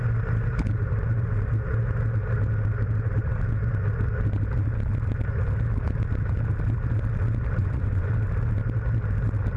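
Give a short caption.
Steady, loud wind rush buffeting a handlebar-mounted GoPro's microphone as a road bike descends fast.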